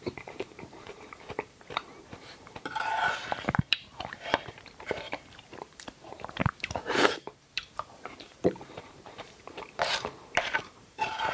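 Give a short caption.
Close-miked eating sounds of dragon fruit: a person biting and chewing, with many irregular sharp clicks and small crunches.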